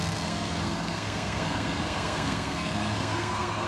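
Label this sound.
car engine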